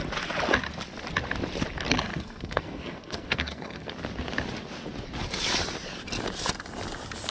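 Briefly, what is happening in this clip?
Wind rumbling on the microphone, with irregular scuffing steps and rustling as someone moves along a muddy, leaf-strewn riverbank.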